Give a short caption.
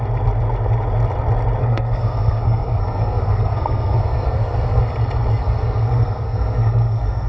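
Steady wind and road rumble picked up by a handlebar-mounted GoPro Hero 4 on a bicycle rolling along a concrete path, with a few sharp clicks.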